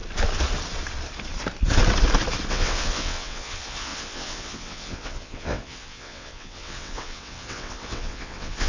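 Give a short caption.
Mountain bike ridden down a dirt trail: a rushing, uneven wind and tyre noise with a low rumble, broken by sharp knocks and rattles as the bike hits bumps.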